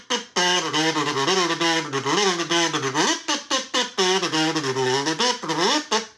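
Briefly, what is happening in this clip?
Performance Edition kazoo with a built-in pickup, played acoustically and unamplified: a buzzy hummed tune in short phrases with sliding pitch, ending on a held note.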